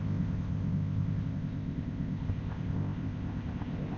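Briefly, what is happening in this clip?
Ultra4 off-road race car's engine running, heard from inside the open cockpit as the car drives along, its note stepping up and down a few times.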